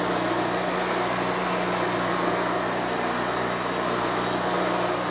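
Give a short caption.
Wood-Mizer LT40 hydraulic bandsaw mill running steadily under load, its band blade sawing through a monkey puzzle log.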